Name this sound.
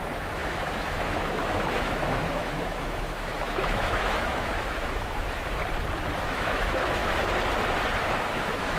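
waves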